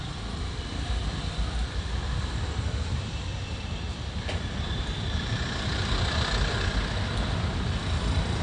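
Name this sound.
traffic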